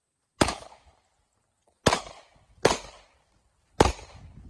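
Five gunshots fired while advancing behind a ballistic shield: one shot, then two pairs of shots, each a sharp crack with a short echoing tail.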